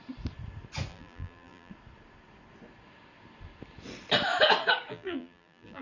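A boy coughing in a short hard burst, about four seconds in, after gulping fizzy soda from a bottle; before it, a few soft low gulping sounds.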